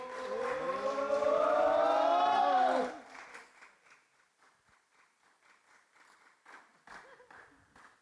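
Several voices together in one long, rising shout that swells for about three seconds and then stops. It is followed by faint, scattered clapping.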